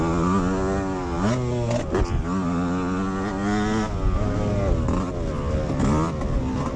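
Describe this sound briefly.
Yamaha YZ125X two-stroke motocross engine being ridden hard, its pitch climbing, cutting back and climbing again over and over.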